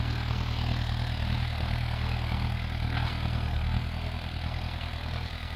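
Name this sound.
bulldozer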